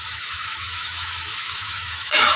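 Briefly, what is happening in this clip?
A metal spoon stirring and scraping through ivy gourd curry in a metal frying pan, knocking against the pan.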